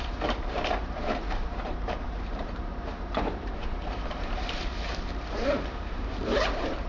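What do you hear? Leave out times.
Rummaging in a fabric backpack: irregular rustles, clicks and a zipper, over a steady loud hum.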